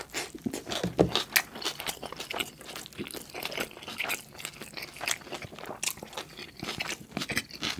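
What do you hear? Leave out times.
Close-miked eating of a bacon cheeseburger: bites and wet chewing.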